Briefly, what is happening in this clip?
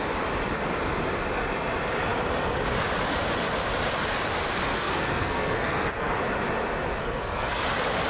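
Strong wind buffeting the microphone, mixed with the steady rush of surf.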